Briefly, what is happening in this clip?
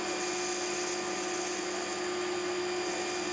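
Small benchtop metal lathe running at steady speed with a high, even motor whine while a very light finishing cut of about a hundredth of a millimetre is taken on a shaft.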